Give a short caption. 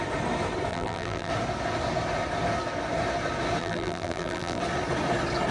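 Steam traction engines running along a tarmac road in convoy, a dense steady mechanical rumble from their iron wheels and gearing.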